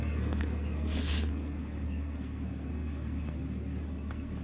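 Bajaj Pulsar NS200's single-cylinder engine idling steadily, with a brief hiss about half a second in.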